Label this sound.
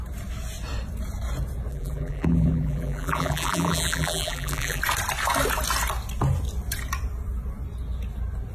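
water splashing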